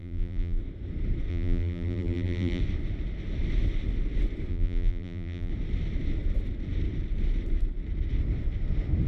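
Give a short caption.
Wind buffeting the microphone of a helmet-mounted camera on a mountain bike descending a dirt singletrack, mixed with the tyres and bike rattling over the rough ground.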